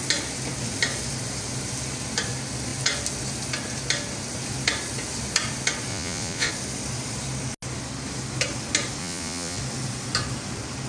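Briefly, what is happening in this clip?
Sliced onion and garlic sizzling in hot oil in a stainless steel pot while a wooden spoon stirs them. Many sharp clicks of the spoon against the pot come through the sizzle.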